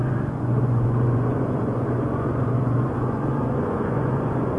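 ATV engine running steadily under way, a constant low drone with the ride's noise over it.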